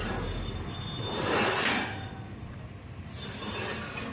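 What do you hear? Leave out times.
Stainless steel cabinet panel on a gas stove's base being worked open and shut: several strokes of metal scraping and rattling.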